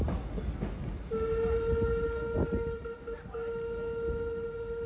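A locomotive sounding one long steady blast that starts about a second in, with a brief break in the middle, over the running rumble of the train.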